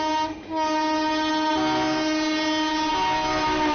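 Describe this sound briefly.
A WAP-7 electric locomotive's horn sounds a long, steady blast of several notes at once, growing louder as the train approaches.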